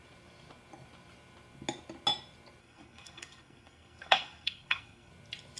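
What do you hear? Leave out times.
Spoon and chopsticks clinking against ceramic bowls and plates while eating.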